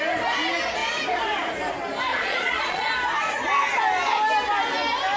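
A small crowd of wrestling fans chattering and calling out, with many voices overlapping at once.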